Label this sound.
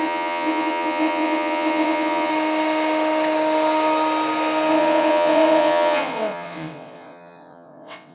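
popcorn maker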